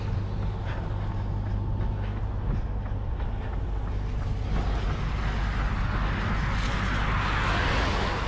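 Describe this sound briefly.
A road vehicle passing.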